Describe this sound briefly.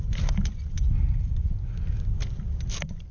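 Wind rumbling on a helmet-mounted camera microphone, with scattered metal clinks and jangles of climbing hardware such as carabiners and rigging as the climber moves on the trunk.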